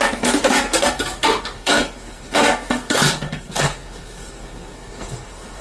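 Plastic food processor bowl and lid being handled as garlic is loaded in: a quick series of hard plastic knocks and clicks that stops about three and a half seconds in.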